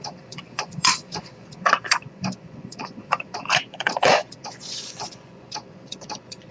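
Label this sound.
pocket watch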